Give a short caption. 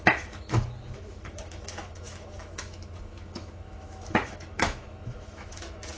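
Scattered sharp taps and clicks of handling at a desk, a dozen or so spread unevenly, over a low steady electrical hum.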